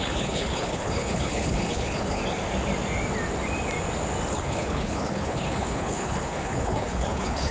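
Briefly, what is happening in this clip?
Outdoor riverside ambience: a continuous high insect drone and scattered bird chirps over a steady background hiss.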